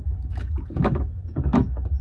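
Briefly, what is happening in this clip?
Freshly caught small fish (Siamese mud carp and tilapia) flopping and slapping in a pile in the bottom of a boat as they are sorted by hand.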